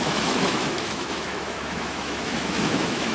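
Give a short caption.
Sea waves washing and splashing against a rocky shore.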